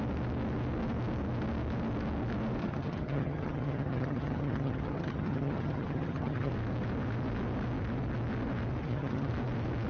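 Loud, steady wind roar on the microphone of a camera riding on a racing bicycle at speed, with a steady low drone underneath.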